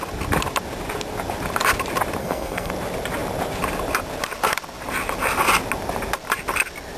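Footsteps crunching in snow, with irregular crackles and scrapes at uneven intervals.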